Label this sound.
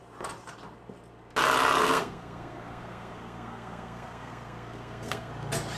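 power drill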